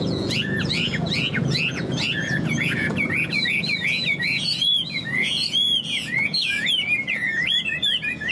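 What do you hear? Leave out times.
Chinese hwamei singing.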